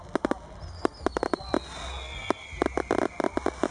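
Fireworks display: a rapid, irregular run of sharp bangs from bursting aerial shells, with a high whistle falling slowly in pitch about a second in.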